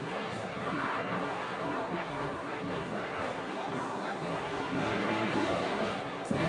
Half an hour before the Maienzug passes by - a march of children between 5 to 18, accompanied by teachers, educators and brass bands - already a brass band is playing and people are chatting in the Rathausgasse.
Aarau, Switzerland, 1 July 2016